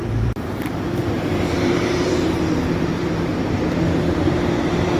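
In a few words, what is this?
city ambience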